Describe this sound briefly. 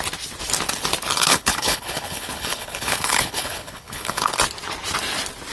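Fabric carrying bag and its padded divider being handled: nylon rustling and crinkling.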